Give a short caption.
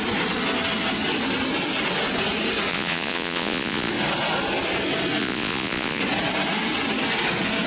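Machinery in an ASD tug's engine room running with a steady, unbroken din.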